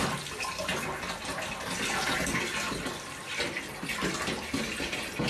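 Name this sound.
aquarium siphon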